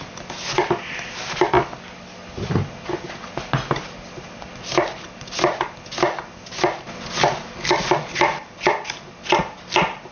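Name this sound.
knife chopping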